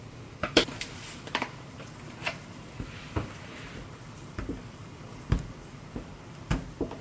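Hands handling and twisting strips of cardamom bun dough on a countertop: a dozen or so scattered light taps and soft thumps with quiet room tone between them.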